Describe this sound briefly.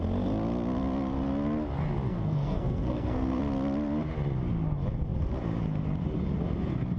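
Dirt bike engine revving hard, its pitch climbing and dropping again and again as the rider accelerates, shifts and backs off around the track.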